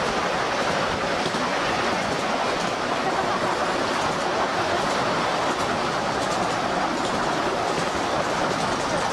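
Ride-on miniature steam train and its passenger cars running along the track: a steady rumble and rattle of small wheels on the rails.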